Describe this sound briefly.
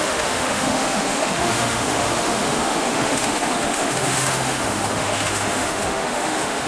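Steady rush of shallow seawater washing over a coral reef flat, with a few splashes from feet in flip-flops wading through it.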